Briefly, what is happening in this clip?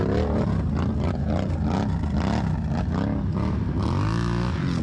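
Can-Am ATV engine working hard in muskeg mud, revving up and down with its pitch rising and falling.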